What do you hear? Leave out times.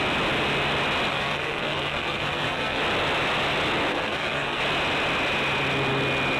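Hobbyzone Super Cub RC plane in flight, heard from its onboard camera: a loud, steady rush of air over the microphone with the electric motor's steady high whine, the recording heavily overloaded.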